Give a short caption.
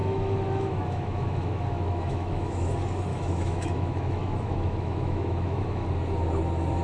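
Tractor engine running steadily under load while pulling a ripper through the ground, a low hum with faint whining tones above it.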